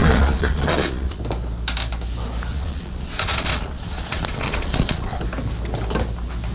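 Handling noise at a workbench: a few brief rustling and scraping bursts, the loudest near the start, over a steady low electrical hum.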